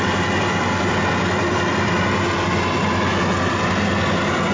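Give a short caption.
WD115 Pro rice combine harvester running steadily under load as it cuts and threshes rice: a loud, constant machine sound made of several steady tones over a dense rumble.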